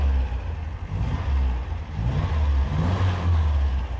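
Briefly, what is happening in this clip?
Fiat 125p's 1.3-litre four-cylinder engine idling evenly and running smoothly. It is revved up briefly several times, each time dropping back to idle.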